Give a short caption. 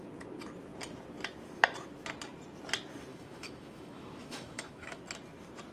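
Irregular sharp metallic clicks of small wrenches on the adjuster of an S&S Quickee adjustable pushrod as it is turned out turn by turn.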